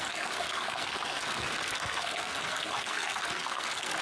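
Small rocky brook trickling steadily over stones, a faint, even water sound.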